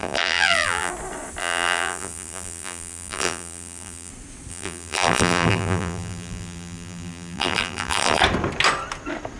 Sound effects > Objects / House appliances
Creaking glass door opening and closing, Door being rattled aggressively. Recorded with a ZOOM H6 and a Sennheiser MKE 600 Shotgun Microphone. Go Create!!!